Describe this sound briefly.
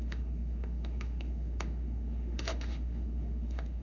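Scattered faint clicks and light taps over a steady low hum.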